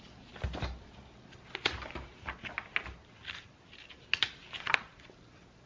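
Paper instruction booklets being handled and their pages turned: a string of short, irregular rustles and flaps, with a soft knock under half a second in.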